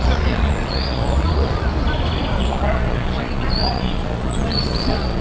Soundscapes > Nature
Cardiff - Otter Statue, Bute Park
fieldrecording, urban